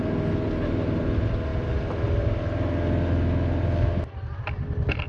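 Small utility vehicle's engine running steadily while driving, a strong low drone with an even hum of harmonics above it. About four seconds in, it cuts off suddenly and gives way to scattered short clicks and crunches.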